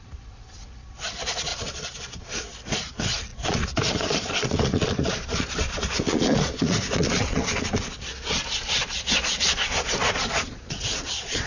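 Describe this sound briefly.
Stiff hand brush scrubbing the foam-covered B-pillar trim and seatbelt of a car interior in quick back-and-forth scratchy strokes.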